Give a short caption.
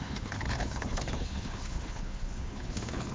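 A 4x4's engine running, heard from inside the cab as it crawls over a rough off-road track, with scattered knocks and rattles from the bumps.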